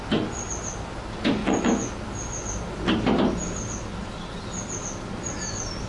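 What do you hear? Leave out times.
Long-tailed tits calling: short, thin, very high notes in quick little runs, with some slightly lower down-slurred notes among them.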